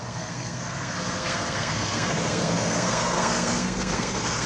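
Engine noise of a passing motor vehicle, a steady hum under a broad rushing noise that swells to its loudest about three seconds in and then eases off.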